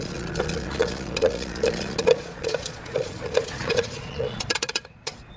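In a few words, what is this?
spoon stirring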